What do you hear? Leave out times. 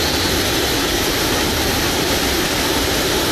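Steady, unbroken rush of mountain stream water flowing and spilling over into a rock pool.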